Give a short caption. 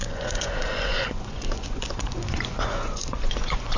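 Close-miked crackling and crunching of shrimp shells as whole shrimp are peeled by hand and chewed shell-on.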